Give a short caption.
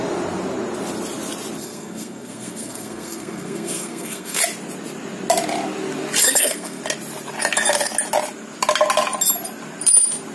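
Steel hole saw parts.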